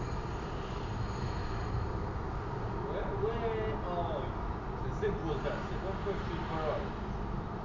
Heleny Junkiewicz, Warszawa, Poland - Targówek
East side of Warsaw. Recorded from the 10th floor flat.
soundDevices MixPre-6 + Audio Technica BP4025 stereo microphone.